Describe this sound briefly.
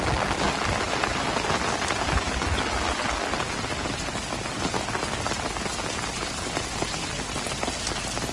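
Heavy rain falling steadily.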